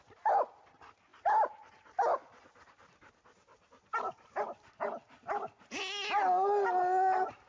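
Coonhounds barking treed at a raccoon up the tree: a few single barks, then a quick run of short chop barks about four seconds in, then one long drawn-out bawl.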